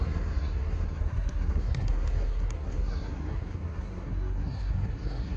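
Outdoor street ambience: small birds chirping in short high calls every second or so, a few sharp clicks, and a steady low rumble under it all.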